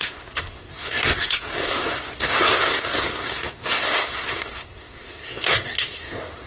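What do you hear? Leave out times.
Irregular metal clicks and knocks as stainless steel stovepipe sections are handled and fitted to a wood stove.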